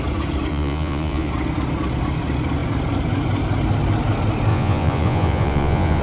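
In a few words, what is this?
diesel locomotive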